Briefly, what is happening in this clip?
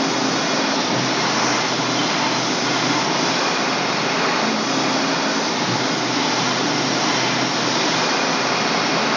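Portable band sawmill running steadily under load: its engine running with a steady low hum while the band blade saws lengthwise through a pine cant.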